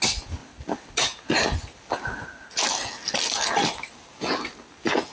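Footsteps crunching on dry leaves and dry grass on a hillside trail: an irregular series of crackling steps, about two a second.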